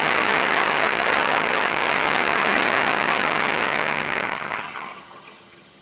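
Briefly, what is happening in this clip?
Theatre audience applauding.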